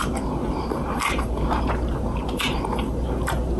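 A person chewing a crisp deep-fried egg roll with the mouth closed, close to the microphone: soft chewing with sharp crunches about once a second.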